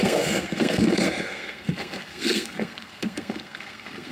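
Camp gear being handled and put away by hand: a scatter of light knocks, clicks and rustles, the loudest a knock about a second in.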